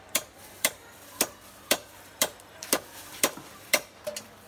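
Wooden mallet striking a chunk of catla fish pressed onto an upright bonti blade, chopping it through: eight sharp knocks at about two a second.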